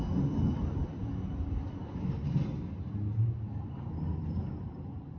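Low-floor city tram running slowly along street track with a low rumble, amid street background noise. The sound fades down near the end.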